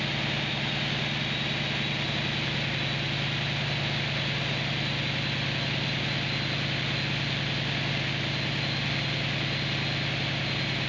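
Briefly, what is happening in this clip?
CP 1900-class diesel-electric locomotive's engine running steadily on test after heavy maintenance.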